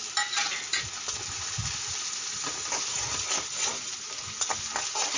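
Onions and ginger-garlic paste sizzling as they fry in hot oil in a pan, with a spoon stirring and scraping against the pan in scattered clicks.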